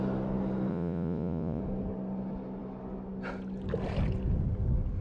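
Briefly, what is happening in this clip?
Boat motor humming steadily, slowly fading.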